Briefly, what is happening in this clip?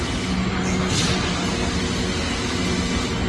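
Standing E259 series Narita Express electric train giving a steady low hum.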